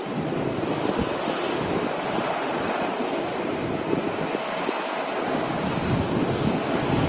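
Airliner engines running: a steady rushing noise with a faint steady tone in it, and a swell in the low end about three-quarters of the way through.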